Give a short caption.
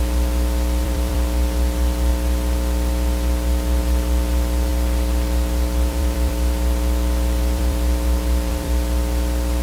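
Steady electrical mains hum with a layer of hiss from the audio system.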